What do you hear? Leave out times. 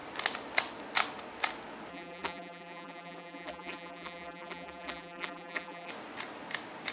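Stickerless plastic QiYi MoFangGe Master Pyraminx being turned by hand: its layers click and clack as they snap round, in quick runs of sharp clicks.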